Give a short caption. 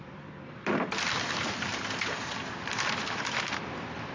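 Repotting noises: a crinkling bag of potting mix and soil being handled into a plastic bucket.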